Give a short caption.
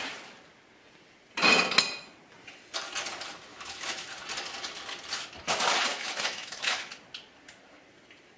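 Dishes and cutlery being handled at a kitchen counter: irregular clinks, knocks and scrapes with short pauses.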